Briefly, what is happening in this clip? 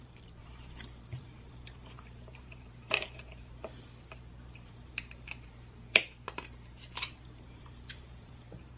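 Close-miked eating sounds from a seafood boil: wet chewing with sharp lip smacks and clicks at irregular moments, over a steady low hum.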